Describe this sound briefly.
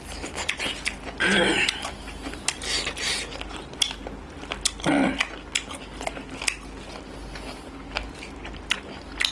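Close-miked eating sounds of people eating rice and chicken curry with their hands: chewing and biting, and wet squelching of fingers working rice and gravy, with many small clicks and crackles. A few short vocal sounds stand out now and then.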